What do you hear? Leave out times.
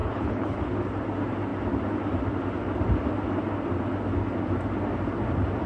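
Steady low hum and rumble of background noise.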